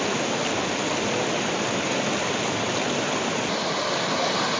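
Muddy flash-flood water rushing steadily and churning over rubble.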